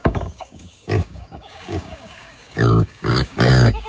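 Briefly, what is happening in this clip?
Animal cries.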